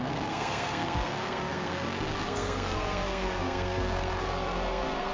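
A car engine held at high revs with a dense hiss of tyre squeal, as in a burnout; the engine pitch sags slightly midway and climbs again near the end.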